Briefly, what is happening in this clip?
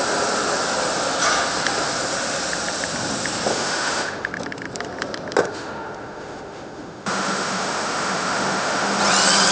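Workshop power tools at work.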